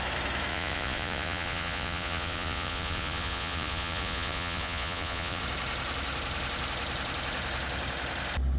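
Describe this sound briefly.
Chevrolet 235 inline-six idling steadily, with a rattle from its valve cover, which is missing its bolts.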